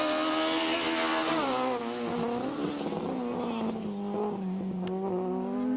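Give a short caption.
Autobianchi A112 Abarth's four-cylinder engine revving hard, its pitch climbing and dropping over and over as the car is driven on and off the throttle around slalom cones.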